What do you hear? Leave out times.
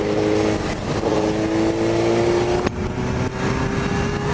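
Suzuki GSX-R600 K1's inline-four engine pulling up through the revs.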